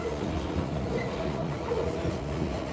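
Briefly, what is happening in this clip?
R188 New York City Subway car running steadily: a continuous rumble of wheels on rail with a faint steady whine above it.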